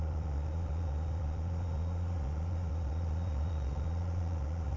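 Single-engine light aircraft's piston engine and propeller droning steadily in flight, heard inside the cockpit.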